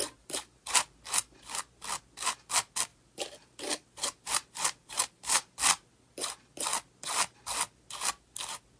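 Metal palette knife scraping Liquitex Ceramic Stucco texture gel across a canvas in short back-and-forth strokes, about two to three a second. Each stroke is a gritty rasp, just like sand.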